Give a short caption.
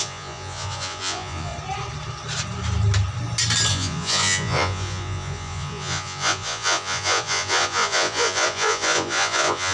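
Hand hacksaw cutting through wood.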